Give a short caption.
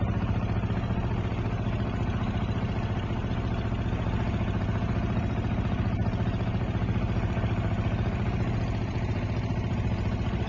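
A boat's engine running steadily at a constant speed.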